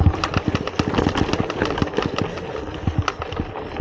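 Mountain bike ridden up a rough, stony dirt track, picked up by a camera on its handlebars: tyre noise on the gravel with irregular rattles and knocks from the bike, several a second.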